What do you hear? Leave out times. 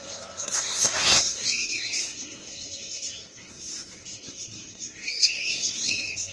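Small birds chirping over and over in the background, short high calls throughout.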